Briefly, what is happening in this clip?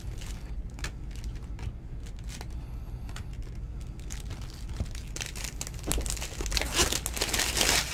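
A stack of glossy baseball trading cards being flipped through and sorted by hand.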